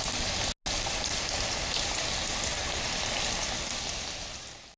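Cornflake-coated chicken pieces deep-frying in sunflower oil in a steel kadai: a steady hiss of bubbling oil with many small crackles. The sound cuts out briefly just under a second in and fades away near the end.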